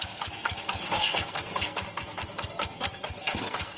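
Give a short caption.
Single-cylinder diesel engine of a two-wheel rice-paddy hand tractor running with an even, rapid chugging beat.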